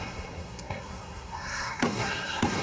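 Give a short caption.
Aerial firework shells bursting.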